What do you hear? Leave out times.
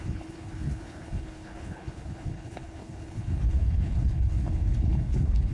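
Outdoor field ambience picked up by a camera microphone, with a steady low hum.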